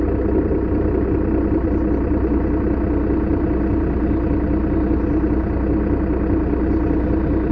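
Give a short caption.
Mercedes-Benz Citaro city bus engine idling while stopped, a steady low hum heard from inside the bus.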